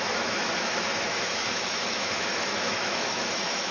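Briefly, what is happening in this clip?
Rotary bottle filler on a 36,000-bottle-per-hour Coca-Cola glass-bottle line running: a loud, steady hiss and mechanical din with a constant high whine over it.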